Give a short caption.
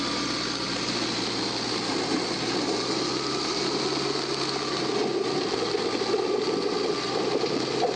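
Steady rain noise mixed with the diesel engine of a JCB backhoe loader running close by.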